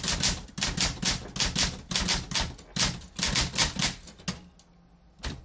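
Typewriter keys being struck in a steady run of typing, sharp clacks at about four a second, with a brief pause about five seconds in.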